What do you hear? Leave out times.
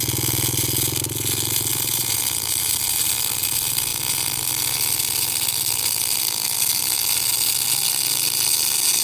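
MIG welding arc from a Sanjoe NBC 500 MIG welder laying a continuous bead on 8 mm steel plate: a steady crackling buzz with a strong low hum.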